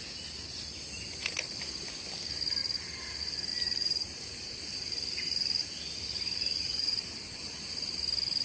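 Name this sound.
insects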